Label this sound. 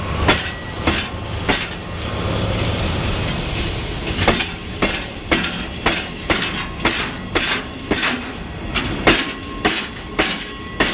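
freight train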